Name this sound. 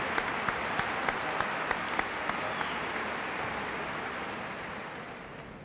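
applause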